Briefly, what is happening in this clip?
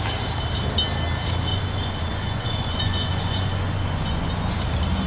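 Chime tubes of an outdoor sound installation, hung in trees, ringing in the wind: a cluster of high sustained tones with light tinkling strikes over a low steady rumble.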